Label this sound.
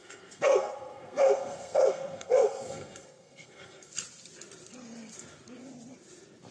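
dog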